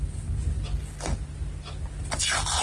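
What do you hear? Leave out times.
3M Micropore paper surgical tape being peeled off its roll and handled by fingers: faint, irregular crackling rustles of paper tape.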